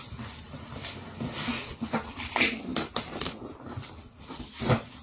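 Cardboard shipping box being pulled open by hand: the flaps scrape, crease and snap in a series of irregular rustles and clicks, with a louder thump about four and a half seconds in.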